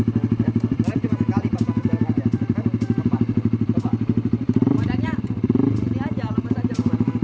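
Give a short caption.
Small race motorcycle's engine idling steadily.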